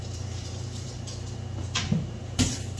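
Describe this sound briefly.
Spoon hollowing out baked red potato halves and knocking the scooped flesh into a bowl.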